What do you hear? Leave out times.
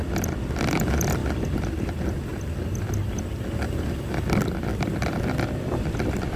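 Jeep driving slowly over a rough off-road trail: a steady low engine and drivetrain rumble, with scattered knocks and clicks from the trail throughout.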